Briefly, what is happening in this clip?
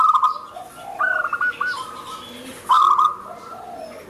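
Zebra dove (perkutut) singing repeatedly.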